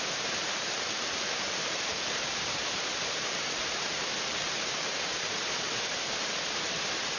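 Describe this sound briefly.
Steady rushing water of a mountain creek and waterfall, an even hiss.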